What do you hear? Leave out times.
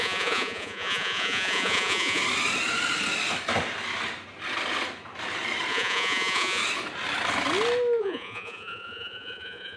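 Small electric motor of a battery-powered toy car whirring, its pitch rising and falling as it speeds up and slows.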